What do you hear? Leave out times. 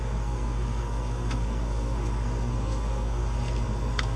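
A steady low hum, with a few faint light clicks as the bit is swapped in a cordless drill.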